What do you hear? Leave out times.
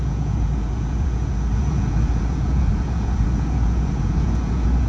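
Heavy construction machinery's diesel engine running steadily with a low rumble.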